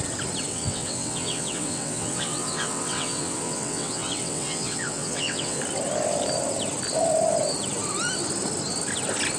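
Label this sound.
insects and birds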